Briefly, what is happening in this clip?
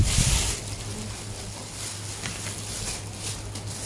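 Plastic bags rustling and crinkling as produce is handled and packed.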